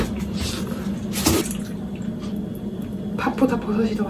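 A mouthful being eaten, with two short, sharp noises: one right at the start and one about one and a half seconds in. Near the end a woman starts speaking. A steady low hum runs underneath.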